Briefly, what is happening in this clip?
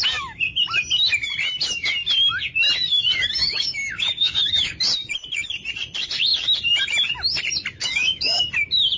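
Oriental magpie-robin singing non-stop: a loud, fast torrent of varied whistles, trills and sharp clicks, running through its full repertoire of learned phrases.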